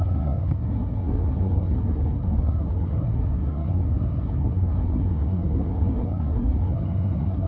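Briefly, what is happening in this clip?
Harley-Davidson Fat Boy 114's Milwaukee-Eight 114 V-twin running steadily under way at cruising speed, through Vance & Hines Eliminator 300 PCX pipes.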